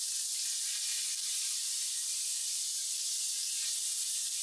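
Curry leaves and green chillies sizzling in hot tempering oil in a frying pan: a loud, steady hiss as the fresh leaves fry.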